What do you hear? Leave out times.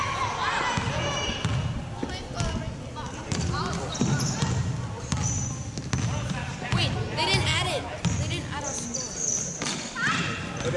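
Game sounds of a youth basketball game in a gym: a basketball bouncing on the hardwood floor, short high sneaker squeaks, and indistinct shouting from players and spectators, all echoing in the hall.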